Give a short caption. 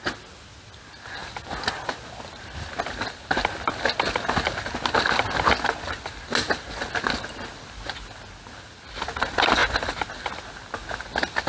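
Mountain bike rolling over rocky, leaf-strewn forest singletrack: tyre noise on rock and dry leaves, with frequent sharp clicks and knocks as the bike jolts over bumps.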